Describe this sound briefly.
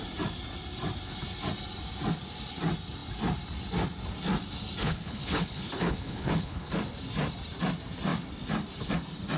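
Steam locomotive pulling away under power.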